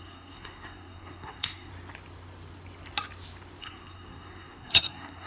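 A person chewing a mouthful of roasted potatoes and vegetables, faint and close to the microphone, with a few short sharp clicks, the loudest about four and a half seconds in. A steady low hum runs underneath.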